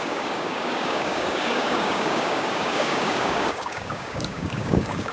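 Sea surf washing steadily, with wind, for about four seconds, then cutting off suddenly to a quieter sound with a few scattered knocks and thumps.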